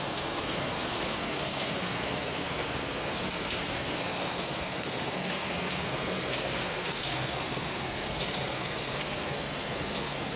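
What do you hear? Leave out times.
Steady heavy rain, with many separate drop hits.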